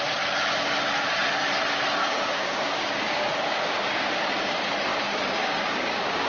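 Freight train of autorack cars rolling past close by: a steady, loud rumble and rattle of steel wheels on the rails.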